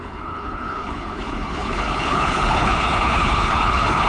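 ICE high-speed electric train passing at speed. Its wheels on the rails and the air rushing along the cars make a loud rushing noise that swells over the first three seconds and then holds, with a steady high whine above it.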